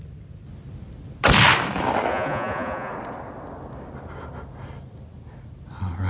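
A single gunshot about one and a half seconds in, followed by an echo rolling back off the surrounding hillsides and fading over about three seconds.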